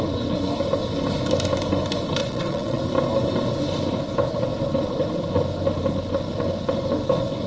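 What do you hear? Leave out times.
Steady hum and hiss of a running facial steamer.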